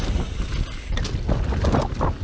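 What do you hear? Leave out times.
Downhill mountain bike rolling fast over a dirt and leaf trail: tyre noise with frequent sharp rattles and knocks from the bike over bumps, under a steady low rumble of wind on the camera's microphone.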